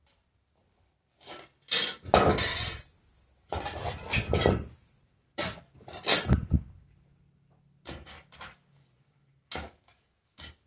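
A metal shovel scraping and scooping through dirt and straw on a barn floor: a run of long rasping scrapes with clinks of the blade, then shorter scoops and a few sharp knocks.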